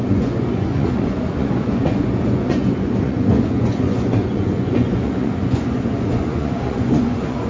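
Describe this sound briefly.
LHB passenger coaches of an express train rolling past close by on the adjacent track: a steady rumble of wheels on rail, with irregular clatter over rail joints.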